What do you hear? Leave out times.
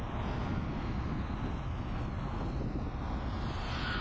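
Steady rushing wind and road noise from a moving vehicle, heavy and low.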